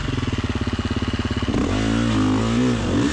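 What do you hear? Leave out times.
Husqvarna FE 350's single-cylinder four-stroke engine given repeated short bursts of throttle, its pitch rising and falling several times, as the dirt bike is worked through a deep rut.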